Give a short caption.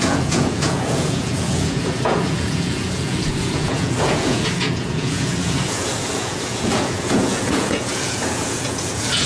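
Dark kombu-and-bonito stock pouring and dripping as the spent kombu and bonito flakes are pressed in a steel mesh strainer over a stainless bowl, with scattered sharp metal clinks over a steady kitchen hum.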